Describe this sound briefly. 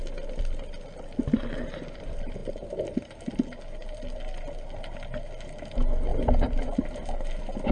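Underwater noise picked up by a camera hanging in the sea: a low steady hum of moving water with scattered knocks against the housing.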